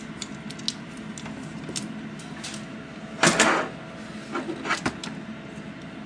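Small plastic clicks and rattles of a Transformers action figure's joints being worked by hand, its ankles and feet clicking into their locking positions. A louder plastic clatter a little under three and a half seconds in, with a few more knocks about a second later.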